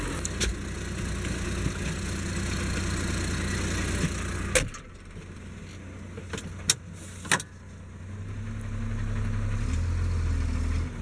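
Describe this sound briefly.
Case IH 1056 XL tractor's six-cylinder diesel engine running steadily under ploughing work, heard from the driver's seat; the engine note and loudness change abruptly several times.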